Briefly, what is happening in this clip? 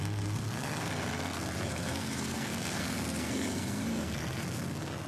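Several demolition derby cars' engines revving hard at once, their pitches rising and falling over one another as the cars ram and shove each other.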